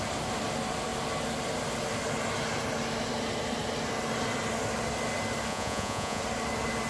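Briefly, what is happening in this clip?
Case IH Axial-Flow 8240 combine harvester running under load while cutting barley: its engine and threshing machinery make a steady drone with a hum.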